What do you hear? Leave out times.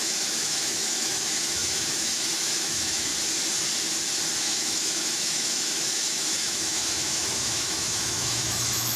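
Vertical machining centre drilling a metal casting under flood coolant: a steady loud hiss of coolant spray over the machine's running noise, which the operator puts down to the cutting insert rather than to the machine.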